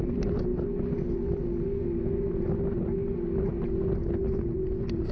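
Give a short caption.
Wind rushing over the microphone of a camera on a moving bicycle, with a steady hum from the tyres rolling on asphalt that sinks slightly in pitch over time.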